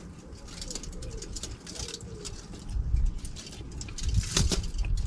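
A pigeon cooing in a low, gliding voice through the first half, followed by low rumbling and a few sharp clicks in the second half.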